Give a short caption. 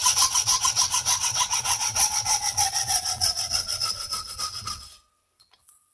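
Hacksaw cutting 1.5 mm stainless steel sheet clamped in a vise, cut close to the jaw to keep the noise down.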